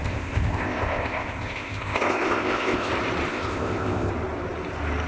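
Diesel engine of heavy earthmoving machinery running steadily, with a louder, rougher rush of noise from about two seconds in that eases near the end.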